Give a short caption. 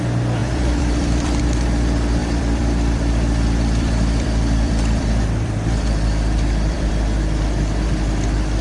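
Steady low hum of a running motor-vehicle engine.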